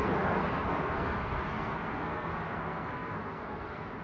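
Airbus A321neo jet climbing away after takeoff, its Pratt & Whitney PW1100G geared turbofans at climb power: a steady rushing engine noise that fades gradually as the aircraft moves off.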